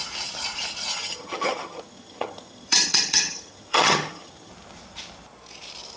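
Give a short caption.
Metal spoon stirring and scraping thick persimmon jam in a saucepan, in bursts with short pauses.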